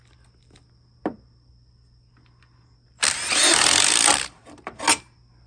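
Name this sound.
power tool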